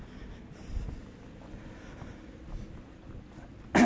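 Wind buffeting the microphone in uneven low rumbling gusts. A short loud voice cuts in right at the end.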